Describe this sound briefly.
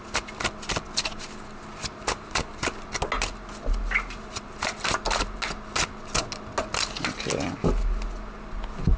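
A tarot deck being shuffled by hand.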